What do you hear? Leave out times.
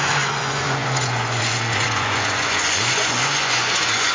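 Racing saloon car's engine, likely a Mk1 Ford Escort's, holding a steady note.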